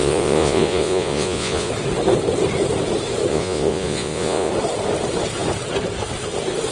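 Wind buffeting the microphone out on open water, with a steady low hum and some water noise underneath.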